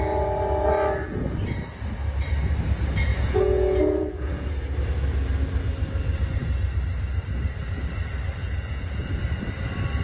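Amtrak passenger train sounding its multi-chime horn through a grade crossing. A held blast ends about a second in and a short blast follows around three and a half seconds in. Then the coaches rumble and clatter past on the rails.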